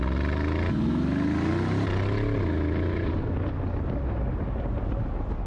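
Brabus-tuned Mercedes G63's 5.5-litre twin-turbo V8 accelerating hard, its pitch climbing, dropping at an upshift about half a second in and climbing again until about two and a half seconds in. After that the engine eases off under steady wind and road noise.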